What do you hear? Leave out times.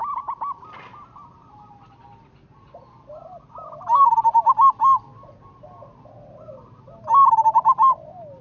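Zebra dove (perkutut) singing.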